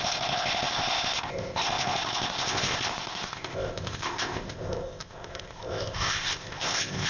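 Airsoft rifle firing two long full-auto bursts with a steady whine under the rapid clicks, then scattered single shots and short bursts of airsoft fire.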